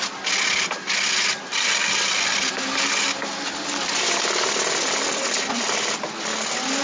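Sandpaper rubbing by hand over cured body filler on a car's bumper moulding: a dry scratching hiss in repeated back-and-forth strokes, with short breaks between them.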